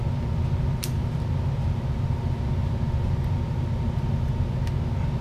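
Steady low mechanical hum, with one sharp click about a second in as a small metal pin tool knocks against the brass grenade mechanism.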